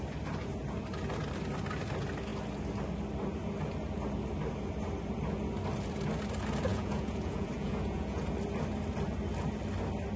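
Crushed red grape mash being pumped through a corrugated hose into a plastic vat: a machine running steadily with a low hum, over the wet crackling and sloshing of berries and juice pouring from the hose.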